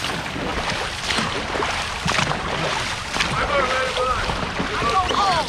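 Dragon boat paddles stroking and splashing through the water, with wind rumbling on the microphone. From about three and a half seconds in, voices call out over the paddling.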